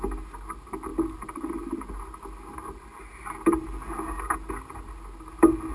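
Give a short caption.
Wind buffeting a GoPro mounted on top of a powered parachute's mast, heard as an uneven, muffled rumble, with occasional sharp knocks.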